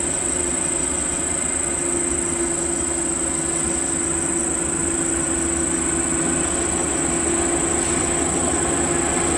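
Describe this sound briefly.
Heavy Volvo truck driving past on a gravel road.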